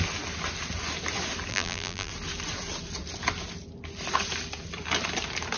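Soft, continuous rustling and crinkling of packing wrap, bubble wrap and a plastic bag as hands unwrap a new hand tool.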